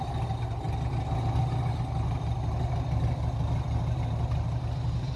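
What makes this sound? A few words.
car engine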